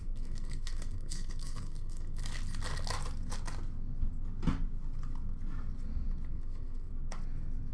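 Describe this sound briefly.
A cardboard box of 2008-09 Upper Deck hockey card packs being torn open and the foil packs ripped and crinkled by hand, in repeated rustling bursts, with a few sharp knocks.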